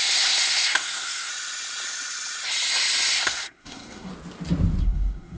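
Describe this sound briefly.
Handheld propane torch burning with a steady hiss.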